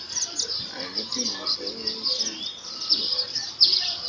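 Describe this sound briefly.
Small birds chirping, with many quick high calls overlapping, under faint low voices.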